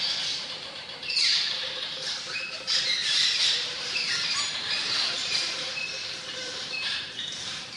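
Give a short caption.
A colony of cliff swallows calling around their mud nests.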